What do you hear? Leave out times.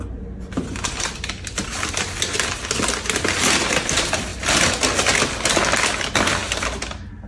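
Crumpled brown kraft packing paper crinkling and crackling as it is handled and unfolded.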